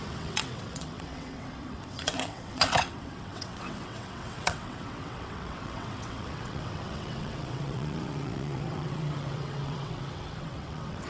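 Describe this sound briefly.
Scattered sharp clicks from tools and parts being handled while a component is checked with a hand-held tester.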